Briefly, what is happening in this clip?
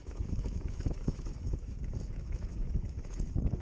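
Mountain bike descending a rough dirt trail at speed: wind buffeting the microphone, tyres rumbling over the dirt, and frequent knocks and rattles from the bike over bumps.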